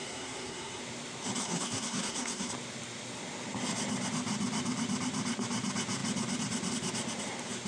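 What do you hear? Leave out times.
Pencil drawing on paper: about six bursts of quick, rapidly repeating pencil strokes separated by short pauses.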